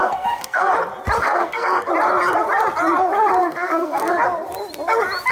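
Hunting hounds barking and yipping steadily, many short high-pitched calls overlapping without a break.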